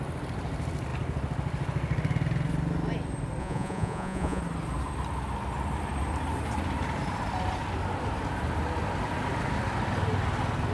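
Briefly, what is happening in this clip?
Steady city street traffic noise, with vehicle engines running, and people's voices mixed into the background.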